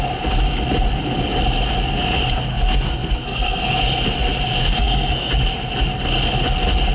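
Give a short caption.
Windsurf board planing fast over chop: wind buffeting the microphone and water rushing and slapping under the hull, with many small irregular knocks. A steady whistle runs through it.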